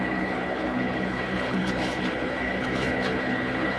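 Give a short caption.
Small petrol outboard motor running steadily, driving an inflatable boat under way: an even engine drone with a thin, steady high whine over it.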